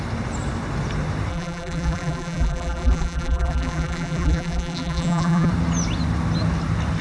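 Steady low rumble of distant road traffic, with a few faint, short high bird chirps scattered through it.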